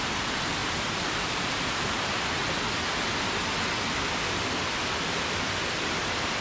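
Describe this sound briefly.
Steady rush of falling water from a rocky mountain stream and the cascade of Steall Falls, with no break.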